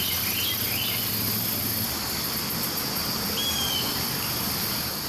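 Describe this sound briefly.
Crickets and other insects chirping steadily in a continuous high-pitched chorus over a low drone.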